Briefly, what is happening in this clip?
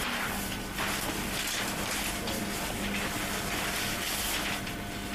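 Newspaper pages rustling as they are handled, in several irregular bursts over a faint steady hum.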